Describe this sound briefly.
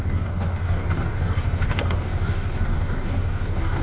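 A fishing boat's engine running steadily with a low, even drone.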